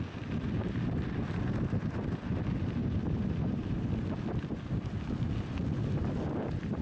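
Wind rushing over the microphone of a camera riding on a mountain bike, with the tyres rolling over gravel and small rattles and clicks throughout.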